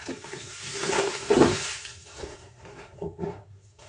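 Sugar poured from a paper packet into a large stainless steel pressure-cooker pot: a grainy hiss of sugar landing on metal that swells and then tails off about two seconds in, followed by a few faint knocks.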